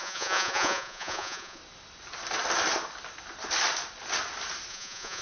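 A large brown paper flour sack with a plastic liner being grabbed and lifted, paper and plastic crinkling in several irregular rustles.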